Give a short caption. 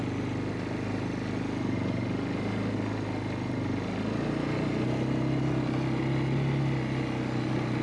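Engine of a small off-road vehicle running as it is driven.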